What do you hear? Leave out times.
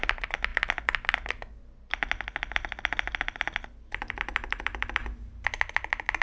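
Fast typing on a foam-filled Zoom65 mechanical keyboard with lubed Epsilon switches and MT3 keycaps.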